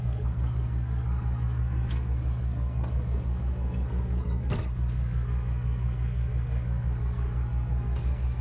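Semi truck's diesel engine running steadily at low revs, heard from inside the cab as an even low throb. There is a single sharp click about four and a half seconds in.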